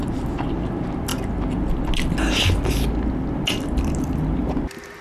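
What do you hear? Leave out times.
Close-miked eating sounds of a man chewing butter chicken and rice: wet chewing and lip smacks.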